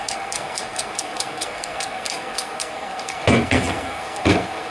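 Quick light clicking, about four to five ticks a second, while the small screws holding the end stop switch to the 3D-printed motor end are fastened. After that come three knocks as the plastic motor-end assembly with its stepper motor is set down on a table.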